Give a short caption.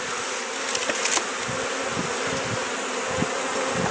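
Honey bees buzzing steadily around an open hive, with a few light clicks and knocks as a hive tool works the wooden frames.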